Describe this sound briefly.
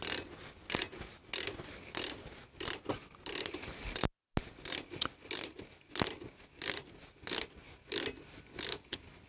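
Hand ratchet clicking over and over as the Harley Dyna's rear brake caliper pad pin is wound in, in short runs of rapid clicks with brief pauses between strokes. It takes many strokes because the pin is a long one.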